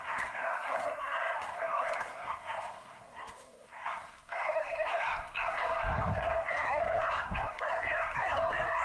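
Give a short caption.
A pack of beagles baying as they run a cottontail rabbit on its scent trail, many voices overlapping without a break.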